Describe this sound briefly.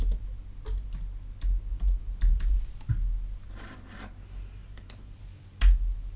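Typing on a computer keyboard.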